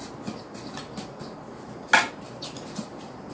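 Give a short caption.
Dishes and utensils clinking: scattered light clicks and knocks.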